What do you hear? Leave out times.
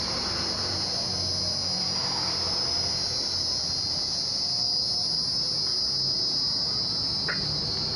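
A steady, high-pitched chorus of insects, crickets or similar, shrilling without a break over a low rumble.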